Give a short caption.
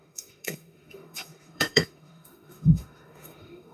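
Metal fork and utensils clinking against a dish a few times while eating.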